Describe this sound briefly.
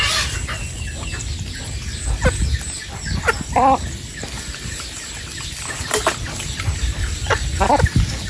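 Chickens clucking now and then as they forage, in short separate calls.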